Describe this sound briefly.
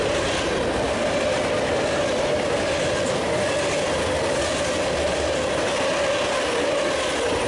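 Freight cars of a mixed freight train, covered hoppers and tank cars, rolling past at about 48 mph. Steel wheels rumble and clatter steadily on the rails, with a steady whining tone underneath.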